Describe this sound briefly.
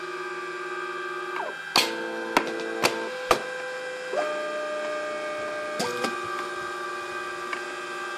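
Home-built automated ribbon cutter running a cycle.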